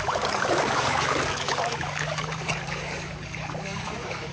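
Pool water splashing and trickling, busiest in the first couple of seconds, over a low steady hum.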